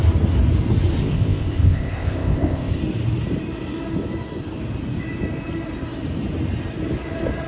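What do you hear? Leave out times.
Freight train rolling past: a steady rumble with the clatter of wheels over the rails, and thin wheel squeal coming and going.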